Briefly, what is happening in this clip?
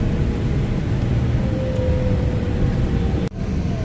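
A bus's engine and road noise droning steadily inside the passenger cabin while the bus drives, with a faint rise and fall of engine pitch.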